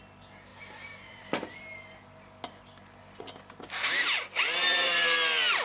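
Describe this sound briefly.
Electric drill driving a screw through a washing-machine pulley into a wooden block.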